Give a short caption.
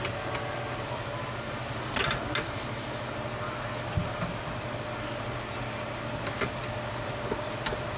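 Handling noises under a sink: scattered clicks and knocks of a plastic drain hose and a saddle drain clamp being worked by hand on a PVC drain pipe.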